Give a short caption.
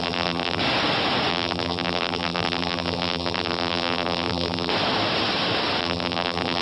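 Steady rushing machinery noise from a chocolate production line's conveyor belts and equipment running, with a faint high steady whine over it.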